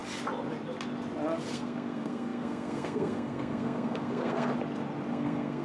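Distant, indistinct voices of people out on the field over a steady low hum, with a few brief louder calls, loudest about four seconds in.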